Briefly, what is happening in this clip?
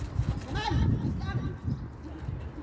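Players' voices calling out on an outdoor basketball court, over a steady low rumble.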